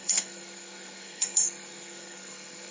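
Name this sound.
computer mouse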